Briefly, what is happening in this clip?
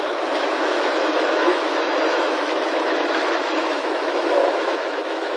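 Small narrow-gauge diesel locomotive running steadily as it moves along the track hauling empty cane wagons, an even, unbroken noise without deep bass.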